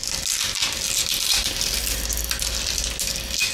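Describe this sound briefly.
Clear protective plastic film being peeled off a graphics card's cooler shroud, crinkling and crackling irregularly.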